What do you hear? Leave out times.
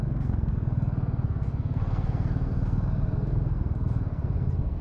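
Royal Enfield Classic 350 motorcycle riding through city traffic.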